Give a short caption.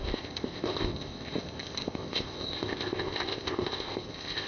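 Mountain bike rolling over a gravel road, with scattered clicks and rattles from the tyres and bike.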